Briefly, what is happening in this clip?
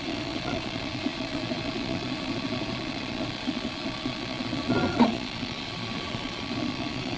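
Ultimaker 2+ 3D printer running a print: its stepper motors whir and buzz in fast, shifting tones as the print head moves.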